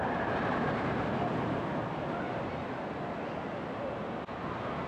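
Indoor water park din: a steady rush of water and splashing under the chatter and shouts of a crowd of swimmers.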